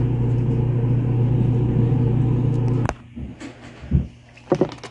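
A steady low machine hum cuts off with a click about three seconds in. A few faint clicks and knocks follow.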